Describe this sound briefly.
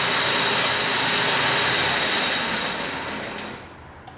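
Clausing 6329 metal lathe running under its 220-volt three-phase motor and variable-speed countershaft drive, with a steady high whine.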